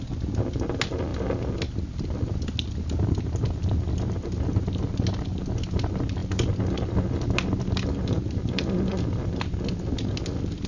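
Birch logs burning in a fireplace: a steady low rush of flame with frequent, irregular sharp crackles and pops.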